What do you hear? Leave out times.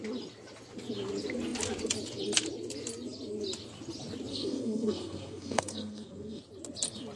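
Syrian domestic pigeons cooing over and over in low rising-and-falling phrases, with short clicks among them.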